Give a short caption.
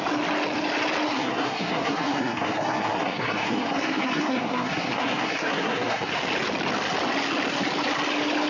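Sport motorcycle riding at speed: a steady engine drone under heavy wind rush on the helmet microphone.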